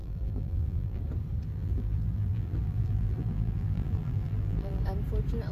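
Steady low rumble of a car's engine and road noise heard from inside the moving car's cabin.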